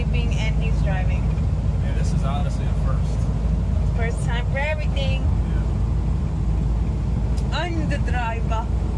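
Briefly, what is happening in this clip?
Steady low engine and road rumble inside the cab of a moving truck on the road, with voices talking over it.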